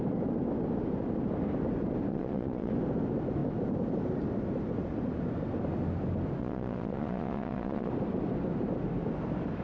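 A fireworks display bursting at a distance, heard as a continuous rumbling noise with no single bang standing out.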